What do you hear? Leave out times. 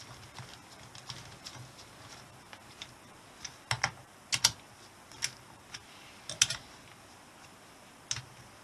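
Irregular sharp clicks and taps of hand tools and small parts against a Honda XL250S engine's cylinder head as a socket is fitted onto a head bolt.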